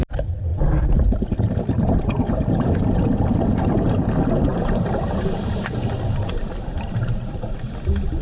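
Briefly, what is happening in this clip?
Muffled underwater noise picked up through a GoPro's housing on a scuba dive: crackling and gurgling of water and the diver's exhaled bubbles.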